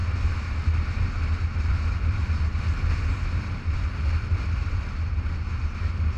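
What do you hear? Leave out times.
Steady rush of wind on the microphone of a camera on a motorcycle riding at speed, with the bike's engine and road noise running evenly underneath.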